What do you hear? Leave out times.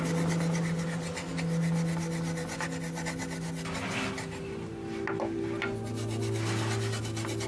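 Sandpaper on a wooden stick rubbed back and forth over rusty steel pliers, scraping the rust off.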